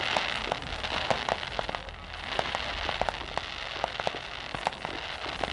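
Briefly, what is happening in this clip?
Fireworks display: many sharp, irregular pops and bangs over a steady crackling hiss from low-bursting effects.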